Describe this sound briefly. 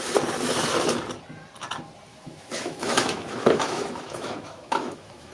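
Handling noise from toy drones, their plastic remote controls and cardboard boxes being picked at and moved: irregular rustling with sharp clicks and knocks.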